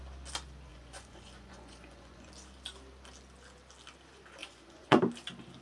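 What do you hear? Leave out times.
Mouth sounds of people chewing and eating momos, with scattered small clicks and smacks.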